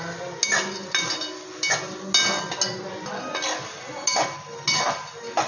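A metal slotted spatula scrapes and knocks against a metal pan while stirring whole masoor lentils into a masala, with short ringing clinks about one to two times a second.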